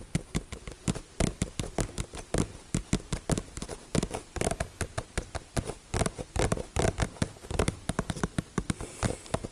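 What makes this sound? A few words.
tapping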